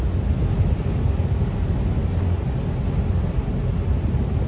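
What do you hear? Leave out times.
Steady low rumble of a river tour boat under way, with wind buffeting the microphone and water rushing past the hull.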